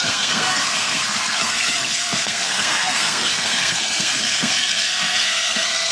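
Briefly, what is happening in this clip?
Steam locomotive hissing steam in a loud, steady rush.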